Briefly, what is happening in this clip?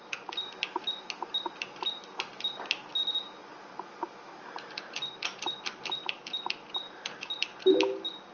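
Push-button keypad keys clicking under a finger as a code is entered on a PIC16F913 code-lock circuit.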